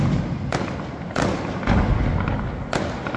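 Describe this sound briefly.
Aerial firework shells bursting in a display: a rapid, irregular run of sharp bangs, each trailing into a low rumbling echo.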